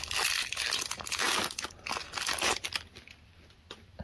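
Foil booster-pack wrapper of Pokémon trading cards being torn open and crinkled by hand: a run of crackling tears, loudest about one and a half seconds in, stopping about three seconds in.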